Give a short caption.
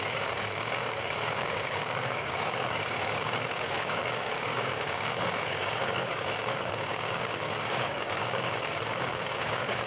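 Drag race cars' engines running loud and revving at the starting line, under steady crowd noise.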